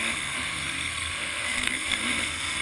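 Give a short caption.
Dirt bike engine revving up and down as it is ridden, heard from on the bike itself.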